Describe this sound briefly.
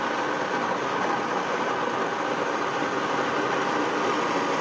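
Electric countertop blender with a plastic jar running steadily at full speed, blending fruit with water into pulp.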